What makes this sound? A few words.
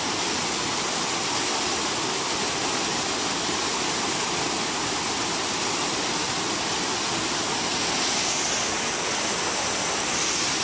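stream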